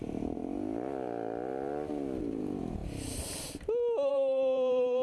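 Honda CBR150R's single-cylinder engine running at low revs, its pitch dipping and rising as the motorcycle slows and pulls off the road, with a brief hiss about three seconds in. From about four seconds a strong steady pitched tone is held to the end.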